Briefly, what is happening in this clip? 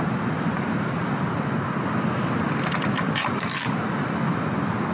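Kitchen knife cutting through a crisp white radish on a wooden cutting board.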